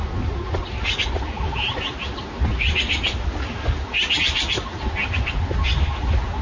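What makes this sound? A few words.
chirping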